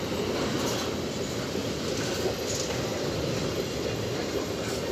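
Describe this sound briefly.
Empty GDT gondola ore wagons rolling past close by.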